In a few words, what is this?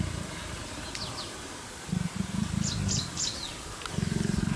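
lion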